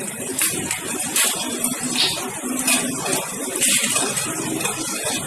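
Several faint clicks and light splashes as green cardamom pods are dropped into water in a stainless steel saucepan, the sharpest about half a second in.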